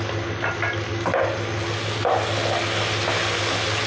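Chopped okra and onions sizzling in oil in a pan as tomatoes and green chillies are added and stirred in, with a few sharp clinks against the pan, the loudest a little past two seconds. The sizzle grows fuller and steadier in the second half.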